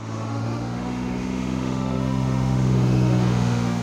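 Diesel engine of a modified Swaraj 855 tractor running loud and steady, holding one pitch.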